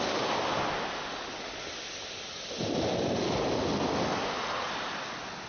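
Small waves breaking on a shingle beach. One wash fades away, then another wave breaks sharply about three seconds in and fades off again.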